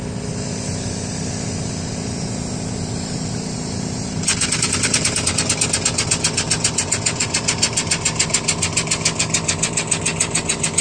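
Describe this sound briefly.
A steady low mechanical hum.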